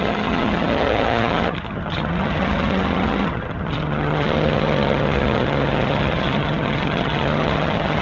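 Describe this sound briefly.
Mitsubishi Lancer Evolution wagon's turbocharged four-cylinder engine under hard acceleration on a circuit, heard from inside the car over heavy road and wind noise.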